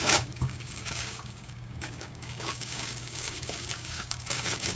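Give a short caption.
A cardboard shipping box being opened and unpacked by hand: packing tape cut with a knife and torn, cardboard flaps rustled and knocked a few times.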